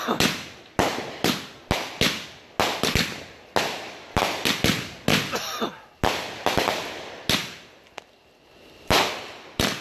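Consumer aerial fireworks from a finale board firing in rapid succession: sharp bangs about twice a second, each trailing off, with a short lull near the end before two more bangs.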